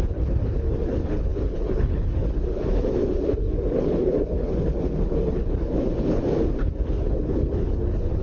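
Strong wind buffeting the microphone, with the steady hum of the Airbus A300F4-622R freighter's two jet engines at taxi power underneath as it turns onto the runway.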